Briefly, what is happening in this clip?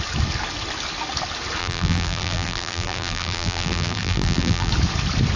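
Small garden waterfall trickling steadily over stacked stones into a pool.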